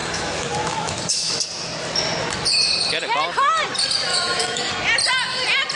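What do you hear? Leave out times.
Basketball bouncing on a hardwood gym court amid the bustle of a game: short high squeaks from sneakers and indistinct shouts and chatter from players and spectators, echoing in a large gym.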